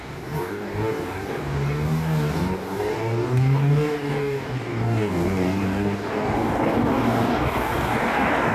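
A road vehicle's engine passing, its pitch rising and falling over a few seconds. Near the end a rushing wind and water noise builds.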